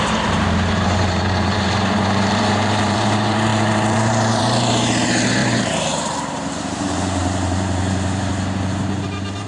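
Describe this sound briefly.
Scania 164 truck's V8 diesel engine running as it hauls a container semi-trailer past, a steady deep drone.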